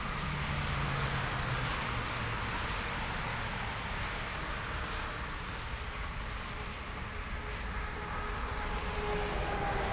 cologne, merheim, traffic on highway a3
soundmap nrw: social ambiences/ listen to the people in & outdoor topographic field recordings